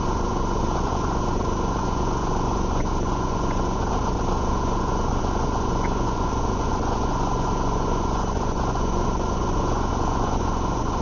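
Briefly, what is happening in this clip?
Steady engine-like drone with a constant machine hum that does not change.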